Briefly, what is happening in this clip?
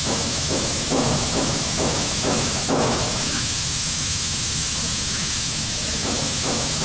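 Airbrush spraying paint: a steady hiss of compressed air.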